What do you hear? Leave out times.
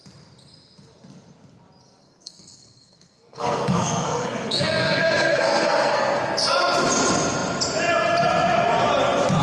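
Live basketball game sound in a large hall: the ball bouncing on the hardwood court, sneakers squeaking and players calling out.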